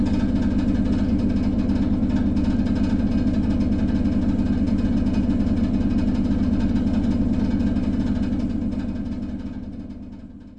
2 electric trains waiting on the platform while their enginges running. (jaak sova)
Tallinn, Estonia, 20 April 2011, 13:41